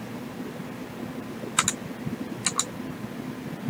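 Two computer mouse clicks, each a quick double tick of button press and release, about a second apart, over faint room tone.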